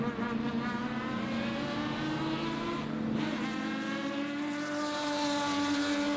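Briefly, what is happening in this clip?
Ferrari 275 GTB's V12 engine at racing speed, revving up in repeated rising sweeps that fall back at each gear change. The sound breaks off abruptly a few times and picks up again.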